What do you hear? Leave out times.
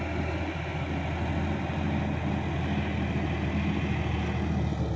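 Sonalika DI-50 RX tractor's diesel engine running steadily while it works a flooded, muddy paddy field.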